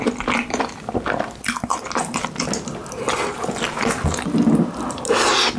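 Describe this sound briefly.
Close-miked chewing of kimchi pizza tangsuyuk, battered fried pork in sweet-and-sour sauce topped with kimchi and cheese: a dense, irregular run of mouth clicks and smacks.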